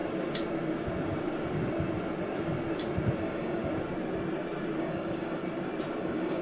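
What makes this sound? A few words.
hammer on anvil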